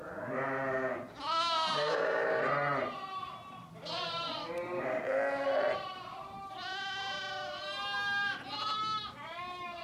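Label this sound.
lamb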